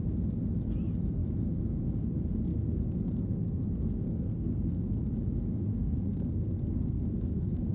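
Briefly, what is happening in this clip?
Inside the cabin of a Boeing 737-800 on takeoff: its CFM56-7B turbofans at takeoff thrust.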